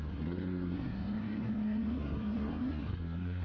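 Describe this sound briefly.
Can-Am Renegade 1000 XMR ATV's V-twin engine revving up and down over and over under throttle.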